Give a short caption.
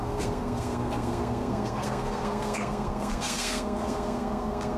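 KONE passenger elevator boarded and riding between floors.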